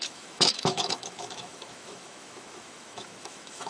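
Hard plastic clicks and light rattling of a small Transformers action figure being handled and snapped onto the side of a larger figure's arm: a loud cluster of clicks about half a second to a second in, then scattered light ticks near the end.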